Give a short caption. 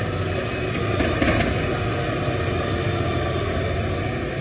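Diesel crawler excavators running under load while digging, a steady engine drone with hydraulic whine that rises and falls in pitch. Scattered single knocks run through it.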